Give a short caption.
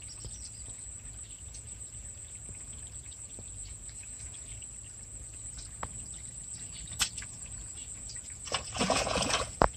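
Outdoor field ambience: a steady high-pitched drone and a low rumble.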